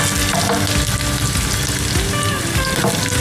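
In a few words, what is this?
frying oil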